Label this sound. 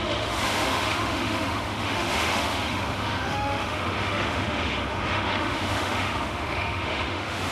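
waves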